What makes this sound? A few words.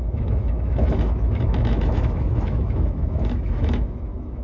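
vehicle ride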